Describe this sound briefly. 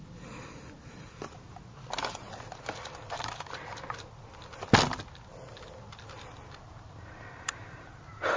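Dry grass and gear rustling and crackling as someone moves and crouches in it.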